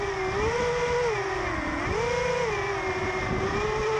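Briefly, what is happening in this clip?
Brushless motors and propellers of a 5-inch FPV racing quadcopter (BrotherHobby Returner R5 2306 2650kv motors on a 5S battery), heard through the onboard camera.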